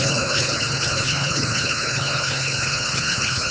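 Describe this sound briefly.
Steady outdoor background noise.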